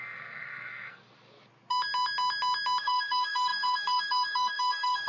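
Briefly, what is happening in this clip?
NOAA weather radio receiving an Emergency Alert System warning: the last two short warbling data bursts of the SAME header.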